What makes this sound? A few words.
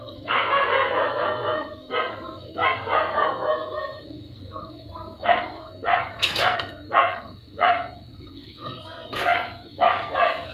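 dog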